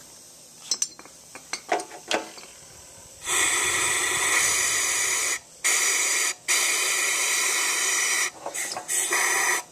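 Compressed-air blow gun hissing loudly into a flathead lawnmower engine's carburetor, starting about a third of the way in and running in several long blasts with short breaks, stopping just before the end. The air pressurizes the intake as a leak check for a bent intake valve, with Windex on the valve to show any bubbles.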